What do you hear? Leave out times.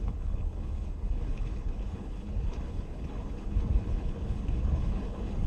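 Wind buffeting the microphone of a camera on a moving bicycle, heard as an uneven low rumble.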